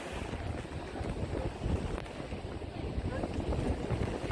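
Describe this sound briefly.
Wind buffeting the microphone over the wash of sea waves breaking on rocks below.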